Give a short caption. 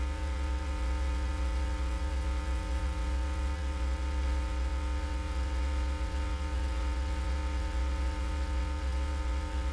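Steady electrical mains hum: a low buzz with many even overtones, unchanging throughout, over faint hiss.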